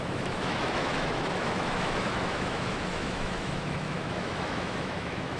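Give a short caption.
Small ocean waves breaking and washing in between two rocks over wet sand, swelling and ebbing with each surge, about four stronger surges in turn.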